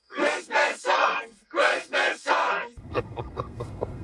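Edited-in clip of a group of voices singing or shouting together in about three short bursts. The cabin background drops out while it plays and returns about three seconds in.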